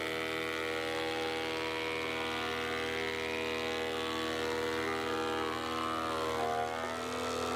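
Grizzly thickness planer running, its cutterhead planing a pine board, with a steady loud whine; the pitch sags briefly about seven seconds in and recovers.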